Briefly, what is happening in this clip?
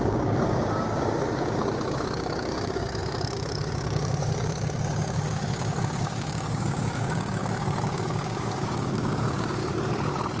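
Class 37 diesel locomotives pulling away under power.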